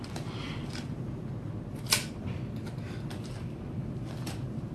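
A few short clicks, one sharp click about two seconds in, over a steady low hum of the room.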